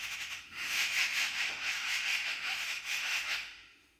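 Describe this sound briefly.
Magpie giving its harsh rattling alarm chatter.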